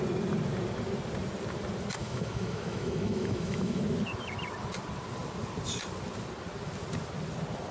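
Two sharp clicks about four seconds apart, a wedge striking golf balls on chip shots, with a fainter click between them, over a steady low background hum.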